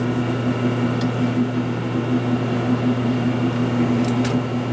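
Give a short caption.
Monarch lathe's electric drive motor humming steadily with the spindle stopped.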